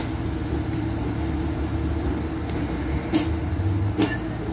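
A baseball bat hitting pitched balls: three short, sharp cracks, one just after the start and two close together past the middle, over a steady low hum.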